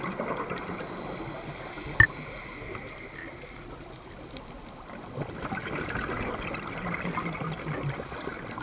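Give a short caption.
Scuba regulator breathing heard underwater through a camera housing.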